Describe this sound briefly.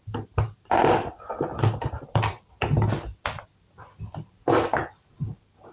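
Irregular clicks, taps and knocks of hand-tool work on a Lee-Enfield No. 4 rifle: a screwdriver undoing the barrel band screws, and the metal bands and rifle handled on a wooden table.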